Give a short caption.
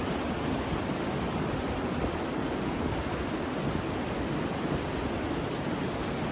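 Rough sea surf: waves breaking and washing up a beach in a steady, continuous rush with no pauses between breakers.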